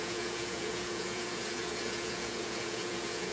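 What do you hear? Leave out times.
A CNC milling machine's long end mill taking a roughing pass through an aluminum block: a steady spindle and cutting whine over constant cutting noise, with the hiss of a coolant mist spray.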